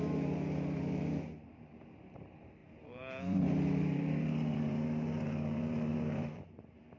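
A cruise ship's horn sounds two long, deep, steady blasts as the ship leaves port. The first ends about a second in; the second starts about three seconds in and lasts about three seconds.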